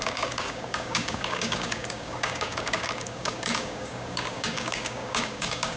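Typing on a computer keyboard: an irregular run of quick, light keystroke clicks, with a faint steady hum underneath.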